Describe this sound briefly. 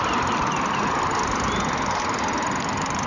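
Mountain bike rolling along a paved path: steady tyre and riding noise.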